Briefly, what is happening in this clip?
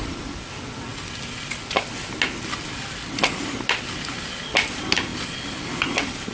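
Hand grease gun being pumped, forcing grease into a motorcycle suspension lowering link's bearings through its grease nipple.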